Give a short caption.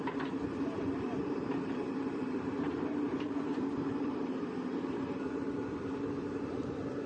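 Diesel engines of a JCB 3DX backhoe loader and a Mahindra 475 DI tractor running steadily at close range, a continuous drone with a few faint clicks.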